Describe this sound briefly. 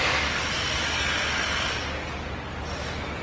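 Steady drone of a running engine mixed with street traffic noise.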